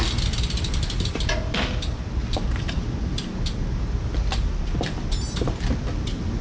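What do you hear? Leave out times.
A road bike being handled: rear freewheel hub ticking.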